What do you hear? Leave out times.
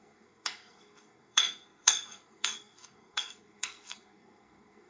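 Metal spoon clinking and scraping against a small ceramic bowl as melted butter is scraped out into the mixing bowl.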